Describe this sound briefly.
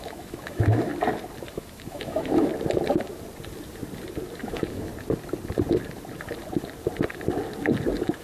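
Muffled underwater gurgling and sloshing picked up by an SJCAM SJ4000 action camera in its waterproof housing, with scattered knocks.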